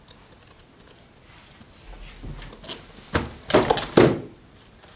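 Rustling and handling of a laptop, starting about two seconds in and rising to a few sharp knocks shortly before the end.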